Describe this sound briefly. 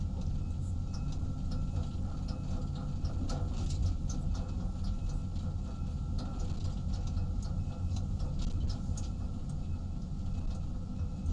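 A 35-ton excavator's diesel engine and hydraulics running under load, heard from inside the cab.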